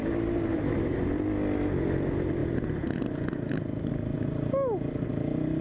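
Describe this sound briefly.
Dirt bike engine at speed, rising and falling in pitch again and again as it is revved and shifted through the gears, with wind rushing over the microphone.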